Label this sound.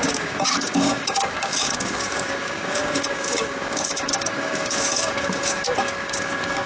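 scooter parts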